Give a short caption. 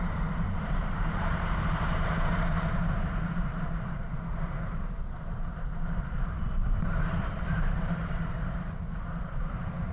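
Wind rushing over the camera microphone of a paraglider in flight, a steady low rumble. Over it, a flight variometer gives clusters of short, high beeps at changing pitch, the signal that the glider is climbing in lift.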